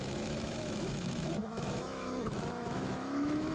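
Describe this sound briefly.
Drift cars' engines revving hard through drift runs, the pitch climbing and falling again and again as the drivers work the throttle.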